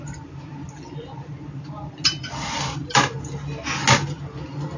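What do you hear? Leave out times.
Metal spoon and fork clinking and scraping against a ceramic plate while eating. There are a few scattered sharp clinks.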